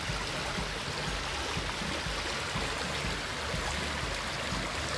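Shallow woodland creek flowing over small riffles: a steady rush of running water.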